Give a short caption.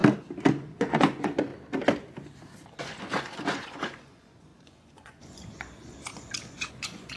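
Clicks, knocks and rustling of hands handling an illy capsule coffee machine, its hinged lid, a glass and a carton.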